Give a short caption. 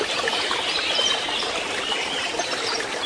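Steady rain falling and trickling, a dense even patter, with a few faint short high-pitched calls now and then.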